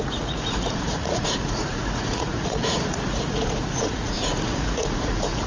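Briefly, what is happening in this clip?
A knife cutting around a whole pineapple through its tough rind, making a run of small, irregular crunching clicks.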